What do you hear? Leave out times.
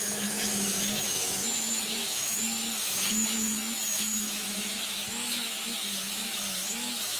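Electric power tool running steadily on wood: a continuous motor hum that wavers a little in pitch, over a dense high hiss.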